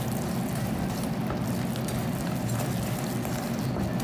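Wire whisk beating thick cake batter in a stainless steel bowl: a rapid, steady clatter and scrape of wire against metal.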